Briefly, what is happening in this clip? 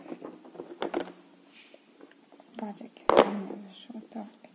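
Plastic Play-Doh toy parts and modelling tools handled on a tabletop: irregular light knocks and clicks.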